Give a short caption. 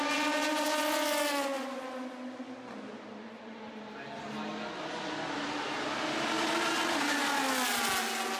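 Endurance race cars passing at speed one after another, loud each time a car goes by. Each engine note falls in pitch as the car passes, with steps of gear changes between passes.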